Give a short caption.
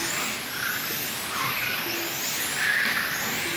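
Electric 1/10-scale touring cars racing on a carpet track: several high-pitched brushless motor whines overlap, each rising and falling in pitch as the cars accelerate down the straights and brake into the corners.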